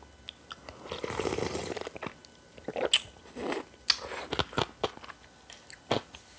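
Close-miked eating of naengmyeon cold noodles: a longer noisy burst about half a second in, then a run of sharp crunchy bites and wet chewing clicks.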